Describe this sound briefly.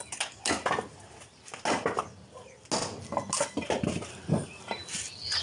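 Hatchet striking and splitting firewood on a wooden chopping block: about a dozen sharp, irregular chopping knocks.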